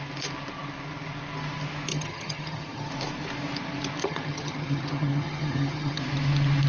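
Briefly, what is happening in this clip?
Scattered sharp clicks, taps and light rattles of a Nikon Speedlight flashgun's plastic housing and metal tweezers being handled as the flash is fitted back together, over a steady low hum.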